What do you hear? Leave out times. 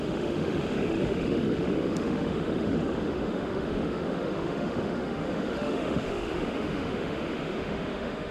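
Steady wash of sea surf breaking on the beach, with wind buffeting the microphone.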